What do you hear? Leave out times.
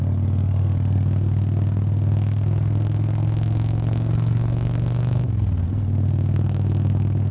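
Motorcycle engine running steadily at road speed, heard from the bike's rear with road and wind noise.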